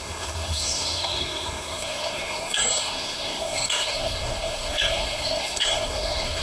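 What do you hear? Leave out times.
White-backed woodpecker pecking at dead wood while foraging.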